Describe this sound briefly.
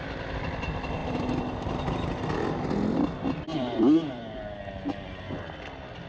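Two-stroke off-road engine under riding throttle.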